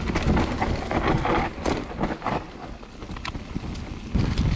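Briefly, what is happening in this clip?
Mountain bike riding down a muddy trail: low rumbling wind noise on the microphone and tyres on the dirt, with frequent sharp knocks and rattles of the bike over bumps.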